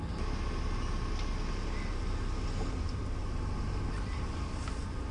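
Fishing boat's engine running steadily, a continuous low rumble.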